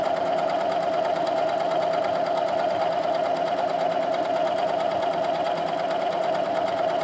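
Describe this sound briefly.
Electric domestic sewing machine running continuously as it stitches a seam, a steady motor hum with the needle's rapid rhythm.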